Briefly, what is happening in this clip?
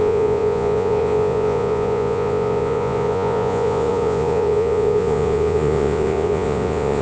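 Tractor-driven wheat thresher running while threshing: a loud, steady mechanical drone with a whine that drifts slightly in pitch.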